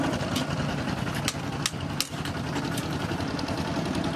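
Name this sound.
hammer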